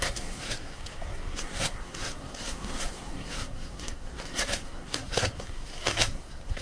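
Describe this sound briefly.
Meilong 10x10 Rubik's cube being turned by hand, its plastic layers sliding with a run of irregular clicks and scrapes.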